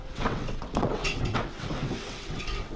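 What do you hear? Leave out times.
Household handling noise: irregular knocks, clunks and rustling as bundles, a quilt and a suitcase are carried in and set down on a wooden bench, with footsteps on wooden floorboards.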